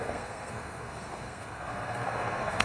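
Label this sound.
freight train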